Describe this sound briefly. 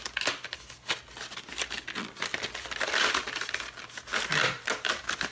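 Scissors snipping at packaging and the packaging being crinkled and torn open by hand.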